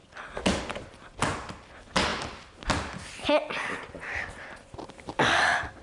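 Balls of pizza dough thudding onto a granite countertop as they are slapped and kneaded: four sharp thuds about three-quarters of a second apart, followed by brief voice sounds and a short rush of noise near the end.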